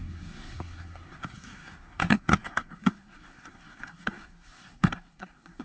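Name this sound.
drone battery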